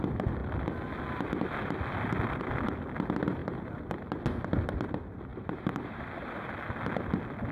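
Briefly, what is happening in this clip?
Fireworks display: shells bursting in rapid succession, a continuous stream of sharp bangs and crackles overlapping one another.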